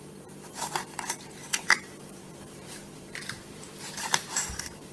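Small kitchen knife slicing through ripe tomatoes and knocking against a bamboo cutting board: a handful of faint cuts and taps.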